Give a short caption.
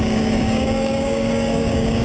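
Sport motorcycle engine running at high revs at speed on a race track, heard from on board under heavy wind noise on the microphone. The engine note holds fairly steady with slight dips.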